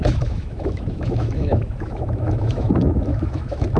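Wind buffeting the microphone and water slapping against a plastic sit-on-top kayak's hull, with scattered knocks and splashes from the line and boat being handled. Near the end there is a brief voiced sound, like a grunt.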